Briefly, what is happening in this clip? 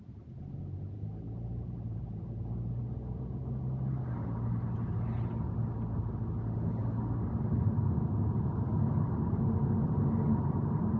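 Car engine and road noise heard from inside the cabin. It is quiet while the car waits at the intersection.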